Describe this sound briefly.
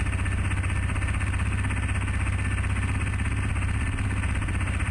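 ATV engine running steadily, loud and close, with a constant deep hum and no change in pace.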